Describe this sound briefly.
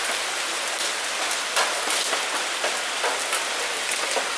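Steady rain falling, with frequent single drops tapping sharply on window glass.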